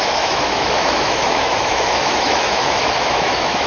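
Steady rush of a fast-flowing river running high after recent rain.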